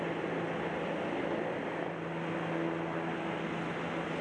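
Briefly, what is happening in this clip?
Heavy-duty tow truck's diesel engine running steadily to power its crane boom as the wrecked car is hoisted on straps, a constant low drone with no let-up.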